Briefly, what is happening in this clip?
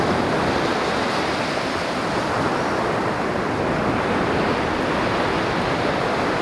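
Ocean waves breaking and washing up the shore, a continuous rushing that swells and ebbs.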